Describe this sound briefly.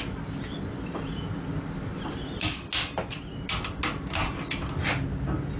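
Click-type torque wrench clicking on the main bearing cap bolts of a 351 Cleveland as they are brought to their final torque of 95 foot-pounds.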